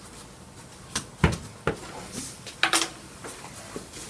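A few soft knocks in a small room, the loudest a low thump about one and a half seconds in, with a brief short vocal sound near the middle.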